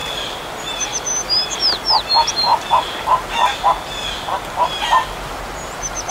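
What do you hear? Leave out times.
Birds calling around a village yard.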